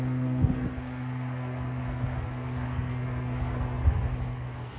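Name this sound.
hum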